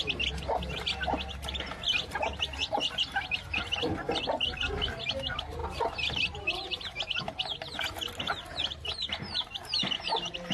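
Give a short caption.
A group of young chicks peeping constantly, many short high falling peeps overlapping in a rapid stream, with scattered short clicks among them.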